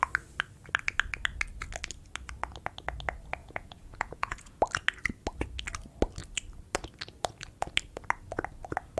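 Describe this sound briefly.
ASMR mouth sounds made close to the microphone: a rapid, uneven run of wet clicks and smacks from the lips and tongue.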